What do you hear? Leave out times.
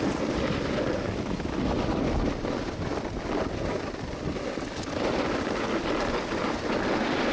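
Wind rushing over a phone's microphone on a snowboard run downhill, mixed with the hiss of the board sliding over snow, swelling louder at times.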